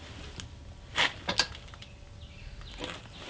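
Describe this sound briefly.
A few faint, scattered clicks and knocks of hardware being handled while a minibike's kickstand is fitted.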